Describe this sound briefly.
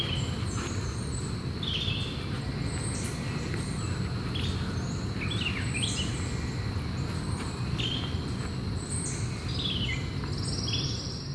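Woodland ambience.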